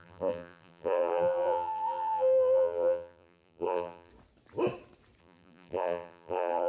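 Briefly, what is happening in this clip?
A dog barking in short sharp barks.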